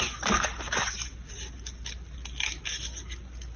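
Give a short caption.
Wax-paper pack wrapper and old cardboard baseball cards, with a slab of 50-year-old bubble gum stuck on, being handled and peeled apart: irregular crackling and tearing in short bursts.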